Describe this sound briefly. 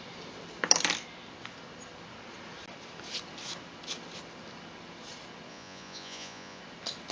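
Small wooden cuckoo-clock bellows chambers and a small pointed tool being handled and set down on a tabletop: scattered light clicks and taps.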